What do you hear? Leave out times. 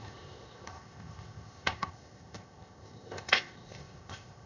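A few light clicks and taps from the opened plastic phone and a multimeter test probe being handled and set down.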